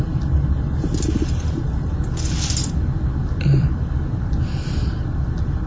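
A few short hissing breaths close to the microphone, over a low steady rumble.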